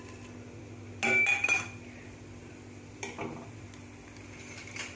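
Small steel bowl clinking against a nonstick frying pan as spices and chana dal are tipped into hot oil: a quick run of sharp, ringing metal clinks about half a second in, then a few lighter knocks.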